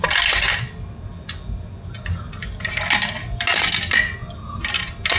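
Clinking and rattling of a fire alarm pull station being turned over in the hands, in several short clattering bursts, with a loose screw rattling around inside it.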